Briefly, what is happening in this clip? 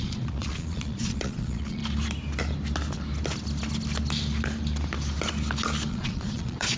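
Pickleball doubles rally.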